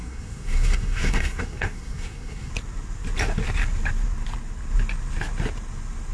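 Choy sum greens rustling and crackling as they are put into a pot of water at the boil, in irregular rustles and clicks over a low hum.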